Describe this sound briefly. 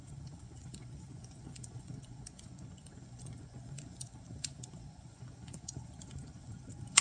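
Wood fire burning in a fireplace.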